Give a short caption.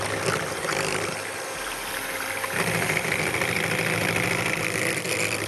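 Electric hand mixer running steadily, its beaters whisking a glass bowl of liquid chocolate cream. The cream is being beaten until it turns creamy.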